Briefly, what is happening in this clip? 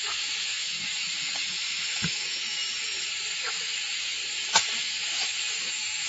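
A steady high-pitched hiss.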